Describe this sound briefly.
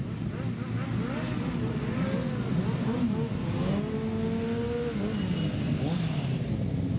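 A procession of motorcycles riding past one after another, their engines running steadily with some revving that rises and falls in pitch. A few short horn toots sound along the way.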